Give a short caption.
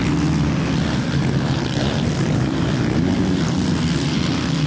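Several 450cc four-stroke motocross bike engines racing past, revving up and down continuously as the riders work the throttle.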